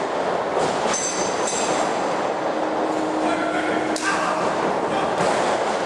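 Thuds of wrestlers hitting the ring canvas over a steady, loud, echoing din of the hall, with sharp impacts about a second in and again around four and five seconds in.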